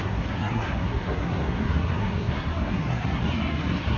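Outdoor street background noise: a steady low rumble of road traffic.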